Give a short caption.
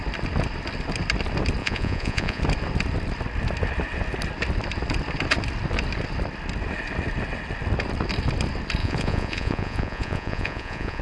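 Wind rushing over the microphone of a camera mounted on a racing bicycle at riding speed, mixed with the tyre and road noise of a pack of road bikes. A steady rumble with scattered crackles of wind buffeting.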